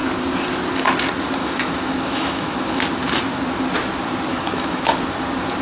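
Basset hound chewing a dried cow ear: irregular crunches and clicks, two sharper cracks about a second in and near the end, over a steady low hum.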